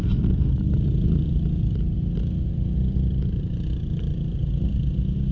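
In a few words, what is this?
ATV engine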